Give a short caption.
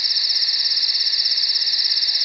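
Countryside night ambience: a steady high-pitched chorus of night insects.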